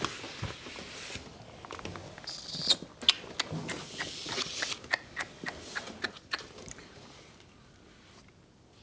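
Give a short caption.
Parcel handling.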